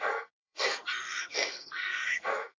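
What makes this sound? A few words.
bird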